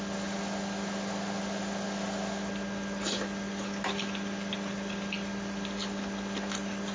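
A spoon clicking and scraping against a cup, scattered small taps while someone eats, over a steady low hum in the room.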